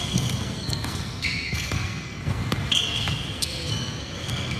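Basketball game on a hardwood gym floor: sneakers squeaking in short high squeals and a basketball bouncing, over a steady low hum of the hall.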